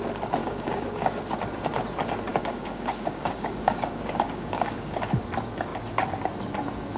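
Horse's hooves clip-clopping: a continuous run of irregular hoof-strikes at a steady level.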